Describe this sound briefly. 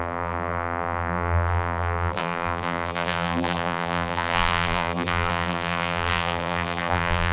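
Steady outdoor background of wind and flowing river water.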